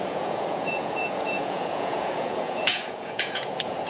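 Petrol-pump keypad beeping as buttons are pressed, three short beeps about a second in and another near the end, over a steady hum. A few sharp clacks come about three seconds in.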